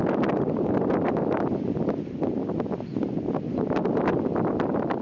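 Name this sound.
wind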